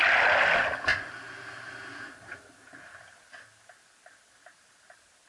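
Top-loading washing machine heard from inside its tub as it winds down: a loud rushing hiss for about a second, a knock, then the sound fades to a string of light ticks, about two a second.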